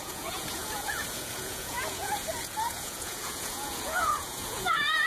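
Water spraying from splash-pad jets in a steady hiss, under the chatter and calls of children playing. About four and a half seconds in, a child's high shout rises above it.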